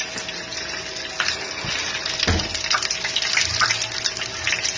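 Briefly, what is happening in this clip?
Breaded eggplant-and-tuna patties frying in oil in a pan: a steady sizzling hiss with scattered crackles and a few sharp pops of spitting oil.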